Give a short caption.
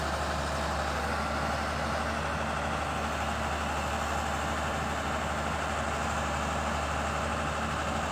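Samsung hydraulic excavator's diesel engine running steadily as it clears trees and brush.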